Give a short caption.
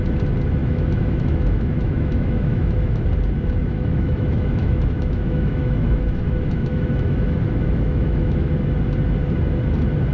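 Cabin noise of a Boeing 737-800 taxiing, its CFM56 engines running at low power.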